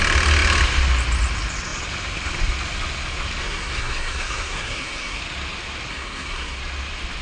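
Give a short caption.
Go-kart engine running at speed, heard from the kart itself, with wind buffeting the microphone.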